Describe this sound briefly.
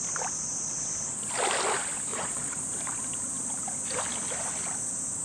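Small lake waves lapping on a pebble shore, with a few louder splashes as wavelets break over the stones.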